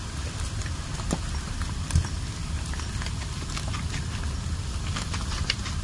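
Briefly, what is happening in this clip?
Food frying on a hot camp grill.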